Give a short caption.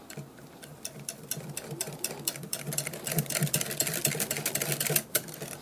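Wire balloon whisk beating a thin batter in a glass bowl by hand: a fast, steady clicking and rattling of the wires against the glass with a wet slapping of the batter.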